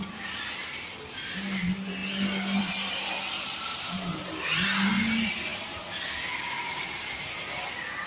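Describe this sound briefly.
Small electric drive motors of an RC rock crawler whining as it drives and turns, in stop-and-go spurts of throttle.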